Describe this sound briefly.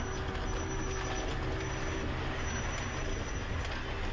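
A Bells 4000 firewood processor's engine and hydraulics running steadily, heard from inside the operator's cab.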